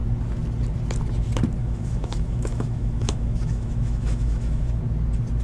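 Trading cards being handled and set down on stacks on a table mat: scattered light, sharp card clicks and taps, about a dozen, over a steady low hum.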